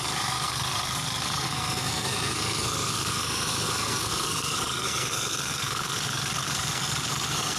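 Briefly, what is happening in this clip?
Portable rice thresher running steadily, driven by a small diesel engine with a rapid knocking beat, and a steady whine from the spinning threshing drum as bundles of rice stalks are fed in.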